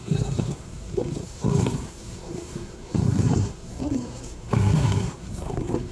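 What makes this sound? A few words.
cat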